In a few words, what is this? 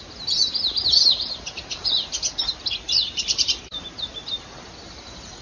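songbird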